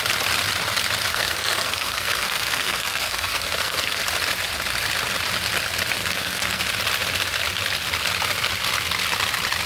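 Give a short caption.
Rain falling steadily: an even hiss with the patter of many small drops.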